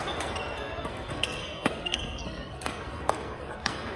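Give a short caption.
Badminton rally: sharp cracks of rackets striking the shuttlecock, short high squeaks of shoes on the gym floor, and steady background chatter from people around the courts.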